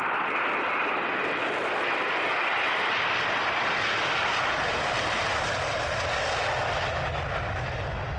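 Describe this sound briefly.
Jet airliner's engines passing close by.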